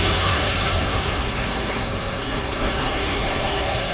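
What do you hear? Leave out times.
Radio-controlled model helicopter flying, its rotor blades and motor making a steady high whine.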